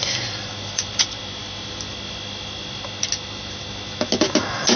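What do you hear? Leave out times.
Light metallic clicks and taps from a Zero Tolerance 0350 folding knife being taken apart with a small Torx screwdriver: a few scattered clicks.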